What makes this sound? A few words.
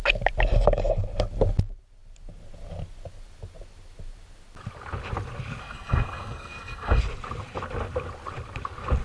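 water splashing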